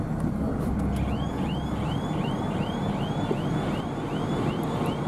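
Fire truck's diesel engine running under a backing alarm that chirps steadily about two and a half times a second, starting about a second in.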